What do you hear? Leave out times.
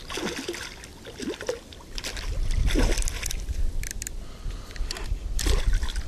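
A hooked pike splashing and thrashing at the water surface as it is reeled in on a spinning rod.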